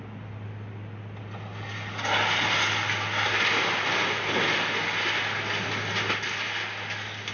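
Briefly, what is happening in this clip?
High-reach demolition excavator running with a steady low engine hum.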